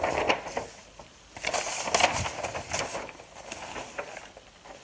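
Handling noise: rustling with small clicks and knocks in two spells, near the start and from about one and a half to three seconds in, as the paper sheet and the recording device are moved.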